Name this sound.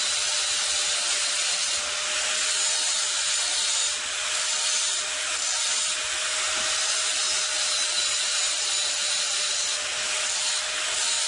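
angle grinder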